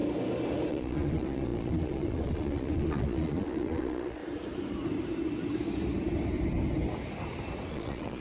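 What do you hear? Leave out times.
Jet aircraft engine noise, a loud steady drone.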